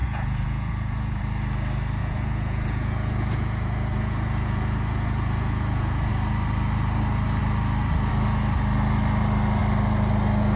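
John Deere garden tractor's engine running steadily while the tractor pushes snow with its front blade, growing louder as it drives up close.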